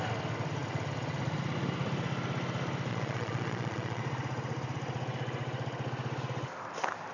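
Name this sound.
motor scooter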